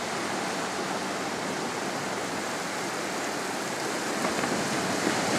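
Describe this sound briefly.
Surf on a sandy beach at the incoming tide.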